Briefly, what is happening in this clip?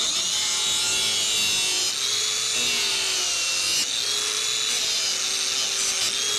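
Cordless DeWalt power tool running at high speed and cutting a bevel along the edge of a wood panel, its motor whine dipping and recovering as it bites into the wood.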